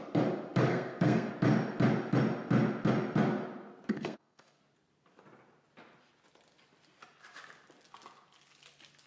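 A mallet tapping the rotor shaft of a 2-horsepower three-phase electric motor about a dozen times, roughly three blows a second, to seat the shaft into its ball bearing. The blows stop about four seconds in, leaving faint handling sounds on the bench.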